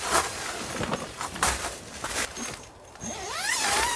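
Fabric rustling and swishing as a backpack and puffy jacket are handled and shouldered, then near the end a dog's high, wavering whine that rises and falls.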